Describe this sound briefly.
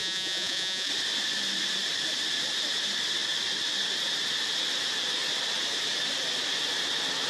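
Steady high-pitched drone of insects in the forest: an even hiss with a constant tone on top.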